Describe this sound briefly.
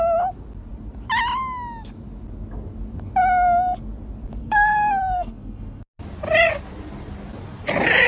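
A white kitten meowing over and over.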